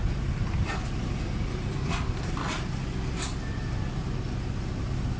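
A few light clicks and ticks as the clutch cable adjuster nut on a 1993 Mitsubishi Lancer GLi is turned by hand at the firewall, lowering the clutch pedal. A steady low hum lies underneath.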